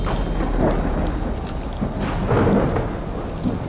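Deep, steady rumbling drone with two swelling surges of noise, a smaller one about a second in and a louder one about halfway through: thunder-like sound-design ambience.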